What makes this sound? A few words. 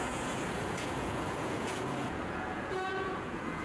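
car horn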